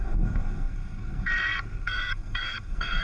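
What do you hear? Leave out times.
Paragliding variometer sounding its climb tone.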